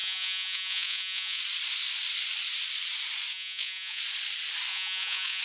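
Seasoned pork spare ribs sizzling steadily in hot oil in a wok over high heat, searing so the marinade caramelizes onto the outside of the ribs.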